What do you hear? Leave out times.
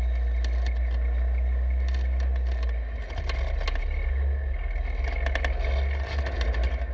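Polaris RZR Turbo side-by-side driving on a rough dirt trail: a steady engine drone under a heavy low rumble, with gravel and rattling scrapes.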